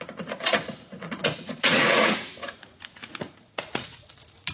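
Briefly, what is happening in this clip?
Cordless drill with a socket extension spinning out 10 mm bolts in short runs.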